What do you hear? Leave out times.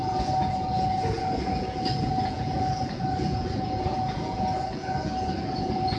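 Container freight train's loaded flat wagons rolling past close by: a continuous rumble with clickety-clack of wheels over rail joints. A steady high tone holds under it throughout.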